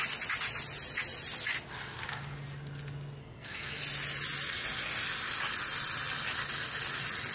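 Aerosol parts cleaner hissing out through its straw nozzle onto small drum-brake hardware. There is a spray of about two seconds, a pause of about two seconds, then a longer spray of about four seconds.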